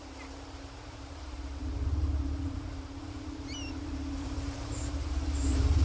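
Low rumble and steady hum of a moving vehicle heard from inside its cabin, growing louder and peaking near the end, with a few brief high squeaks about three and a half seconds in.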